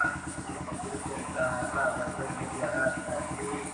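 A small engine running steadily at idle, a fast, even low throb under soft, intermittent speech.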